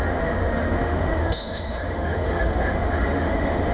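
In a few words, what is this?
diesel locomotive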